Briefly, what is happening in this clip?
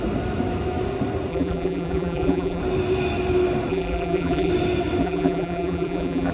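Experimental ambient tape piece: a dense, steady rumble with a few sustained tones that drift slowly in pitch.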